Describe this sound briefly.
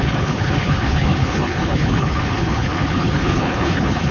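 Steady hum and rush of air inside a parked Airbus A320 cockpit, from the air-conditioning and equipment fans, with no change or distinct events.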